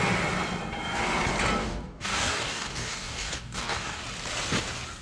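Metal dumpster door scraping as it is pulled open, followed by plastic trash bags rustling and crinkling, with a few sharp clicks.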